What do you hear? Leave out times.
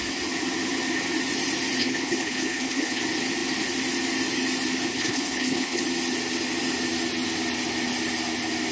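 Horizontal band sawmill with an electric motor running steadily, a constant hum under a hissing whine from the blade.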